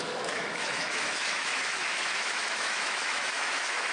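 Audience applauding steadily, a dense even clapping from a large crowd in a hall.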